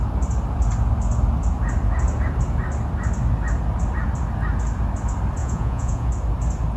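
A crow cawing in the distance, a quick run of about nine caws starting about one and a half seconds in and lasting some three seconds, over a steady low urban rumble. A high, faint chirp repeats about four times a second throughout.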